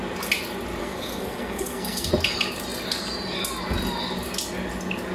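Tap water running steadily into a sink as fruit is washed by hand, with scattered light clicks and knocks of the fruit and dishes being handled.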